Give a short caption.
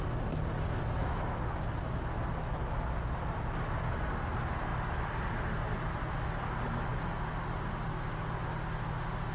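Idling car heard from inside the cabin: steady engine and road-noise hum.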